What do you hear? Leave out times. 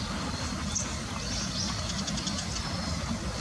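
Outdoor ambience: a steady low rumble with high, rapid twittering of small birds coming and going over it, and three short sharp clicks.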